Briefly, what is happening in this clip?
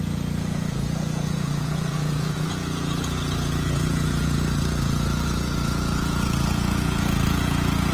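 Trâu Vàng mini tiller's 7 hp four-stroke OHV petrol engine running steadily.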